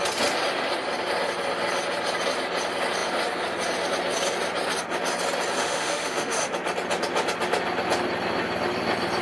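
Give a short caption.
Small petrol engine running steadily under a test run, belt-driving the pulley of a fish feed pelleting machine.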